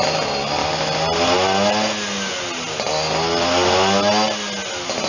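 Vespa scooter engine running on a dynamometer, revved up and back down twice, then held at a steadier speed near the end.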